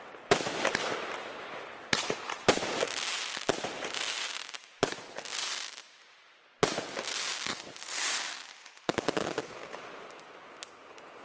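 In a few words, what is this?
fireworks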